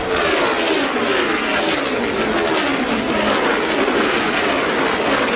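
NASCAR Cup stock cars' V8 engines at full throttle as several cars pass, their overlapping engine notes falling in pitch as they go by.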